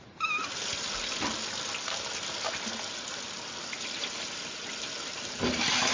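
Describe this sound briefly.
Kitchen tap coming on with a brief squeak and running steadily into a sink.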